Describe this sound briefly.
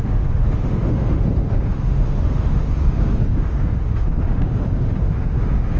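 Royal Enfield Classic 350 single-cylinder motorcycle engine running steadily while riding.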